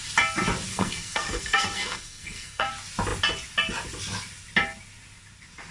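Wooden spoon stirring prawns frying in palm oil in a metal pot: about a dozen knocks and scrapes against the pot, each with a short ring, over a faint sizzle. The knocks stop near the end.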